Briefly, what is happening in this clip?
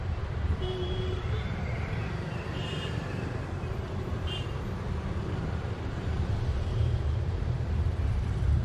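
Road and traffic noise while driving through city streets: a steady low rumble of engine and tyres, with a few brief high-pitched tones now and then.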